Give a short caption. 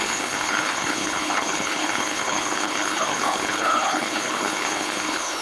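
Old Dyson vacuum cleaner's brushed motor running with a steady high whine.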